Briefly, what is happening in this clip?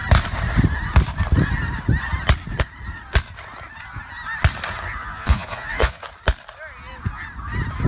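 A large flock of snow geese calling overhead, a dense, continuous chorus of honking.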